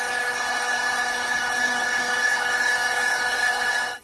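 Electric heat gun running steadily, a whining fan tone over the hiss of blowing air, as it shrinks the heat-shrink sleeve on a crimped wire connector.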